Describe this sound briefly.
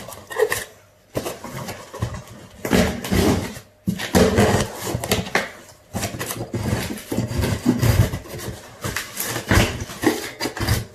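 Knife blade cutting through packing tape on a cardboard box, with cardboard flaps scraping and rustling as they are pried open, in irregular strokes with short pauses.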